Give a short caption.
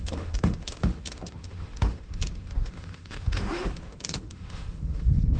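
Fabric soft top of an SUV being unfastened and handled by hand. A quick run of sharp clicks and snaps comes first.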